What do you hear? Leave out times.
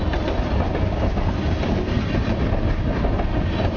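Freight cars of a long mixed train rolling steadily past, steel wheels clicking over the rail joints with a continuous low rumble.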